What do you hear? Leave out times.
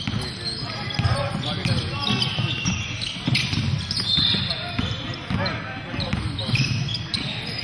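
A basketball being dribbled on a hardwood gym floor during a game, under a steady background of indistinct voices from players and onlookers in a large hall.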